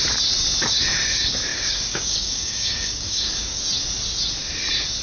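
Insects chirping steadily in the background, with a few faint clicks of handling.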